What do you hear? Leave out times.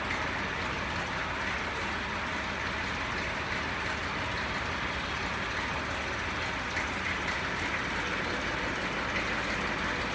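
Steady running of the engine or power unit that drives a tipping trailer's telescopic hydraulic cylinder, a constant low hum under a broad mechanical noise, while the tipper body lowers onto the chassis.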